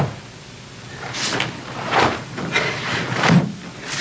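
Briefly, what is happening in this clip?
A karateka performing a Goju-ryu kata.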